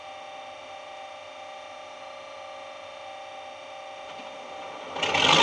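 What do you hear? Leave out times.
Model-locomotive sound decoder playing an SWD Class 52 'Western' diesel-hydraulic sound file through a small EM2 speaker.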